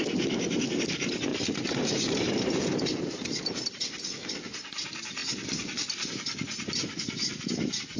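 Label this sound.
dog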